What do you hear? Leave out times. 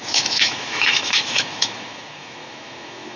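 Paper collage cutouts and small craft pieces handled on a cutting mat.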